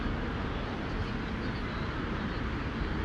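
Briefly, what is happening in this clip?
Steady city street ambience, mostly the rumble and hiss of passing road traffic.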